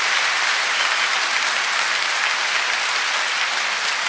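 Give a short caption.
Audience applause.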